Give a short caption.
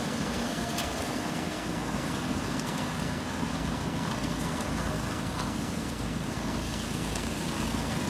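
Heavy diesel engines of an asphalt paver and road roller running steadily during asphalt paving.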